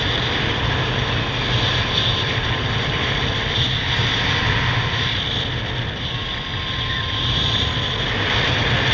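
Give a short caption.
Wind rushing over a paraglider pilot's helmet or harness camera microphone in flight. It is a steady rush that swells and eases.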